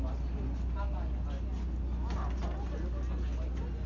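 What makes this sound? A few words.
ferry engine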